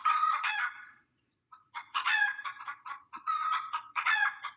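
Chicken clucking: a short call, then after a pause of about a second a longer run of calls.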